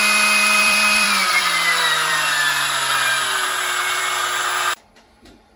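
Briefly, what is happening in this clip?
Proxxon MF70 micro mill spindle running on its newly fitted brushless (BLDC) inrunner motor: a steady whine that holds its pitch.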